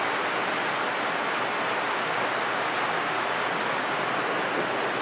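Steady, even background hiss of a home recording, with no distinct events, cutting off suddenly near the end as the recording stops.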